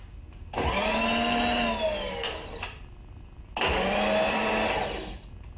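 Bridgeport X-axis power feed motor whining as it drives the mill table. It runs twice, about two seconds each time, starting abruptly and dying away as the feed cuts out, which the machinist puts down to the power feed's stop cutting it off.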